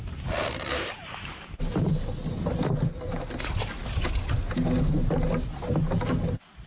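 Movement noise on a plastic sit-on-top kayak as the angler leans out over the side to bring in a fish: loud, uneven low rumbling and bumps with a few short clicks. It comes in about one and a half seconds in and cuts off abruptly near the end.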